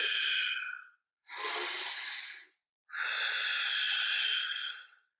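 A man breathing hard under the effort of a Pilates arm-and-opposite-leg lift in box position: three long breaths, the first the loudest.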